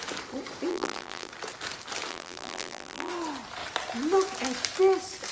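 Paper and wrapping crinkling and rustling as a gift is unwrapped by hand. In the second half a woman's voice makes a few short sounds, the loudest moments.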